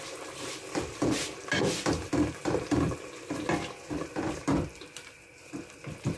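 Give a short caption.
Wooden spoon knocking and scraping against a stainless steel pot while stirring grated tomato, onion and peppers, in quick irregular strokes.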